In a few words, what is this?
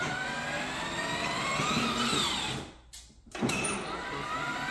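ride-on toy car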